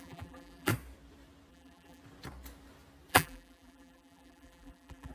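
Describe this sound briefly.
Typing on a computer keyboard: irregular key clicks.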